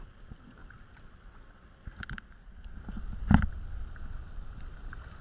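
Sea kayak paddling on open ocean: paddle blades dipping and water sloshing along the hull, with a low rumble that grows louder past the midpoint. A sharp thump stands out about three and a half seconds in.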